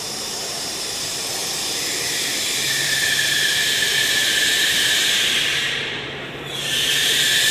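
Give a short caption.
N700S Shinkansen train moving along the station platform: a rushing hiss that grows louder.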